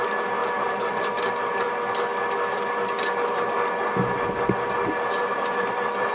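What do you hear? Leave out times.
A steady hum of several tones, like a running appliance.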